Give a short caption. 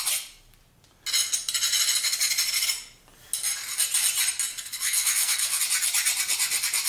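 A 65 HRC file drawn quickly back and forth across the edge of a freshly quenched mosaic Damascus blade, testing its hardness.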